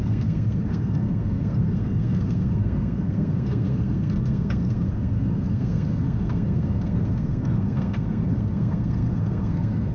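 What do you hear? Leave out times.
Steady low rumble of engine and airflow noise inside the cabin of an Airbus A340-300 with its four CFM56 turbofans, heard from a window seat over the wing while the airliner is on approach.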